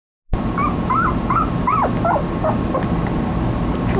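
A 2.5-week-old Italian Greyhound puppy whimpering: a run of about seven short, high squeaks that bend up and down in pitch, trailing off about three seconds in.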